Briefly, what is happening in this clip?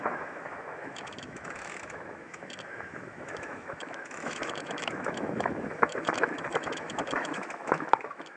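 Mountain bike riding fast down a rocky dirt singletrack: a continuous rumble of tyres on dirt and stones, with frequent sharp clicks and rattles as the bike jolts over rocks.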